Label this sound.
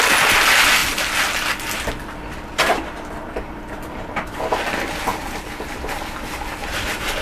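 paper wrapper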